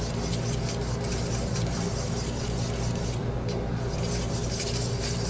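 Steady low hum and faint hiss of room tone, with faint light rubbing from a thin wooden stick stirring pipe stain in a small plastic cup, and a few soft ticks near the end.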